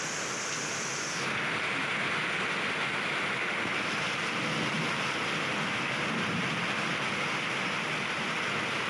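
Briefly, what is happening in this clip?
Hailstorm.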